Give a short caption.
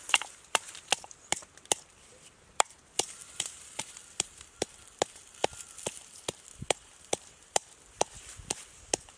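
Wooden pestle pounding chilies and garlic in a wooden mortar.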